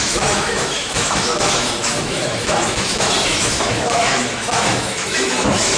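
Boxing gloves landing punches during sparring: sharp smacks roughly once a second over a steady background of voices in a large gym room.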